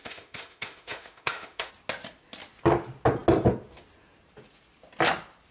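A tarot deck being shuffled by hand: a quick run of soft card slaps and riffles, several a second, then a few louder thumps and one more sharp thump near the end.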